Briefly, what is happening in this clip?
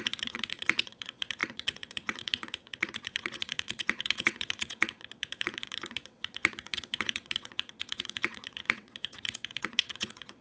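Steady typing on a HAUS mechanical keyboard with lubed, broken-in Cherry MX Black linear switches on 62 g springs, an aluminium plate and GMK Wild keycaps.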